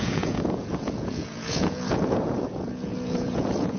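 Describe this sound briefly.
Engines and propellers of a large radio-controlled scale model Beech 18 running in flight.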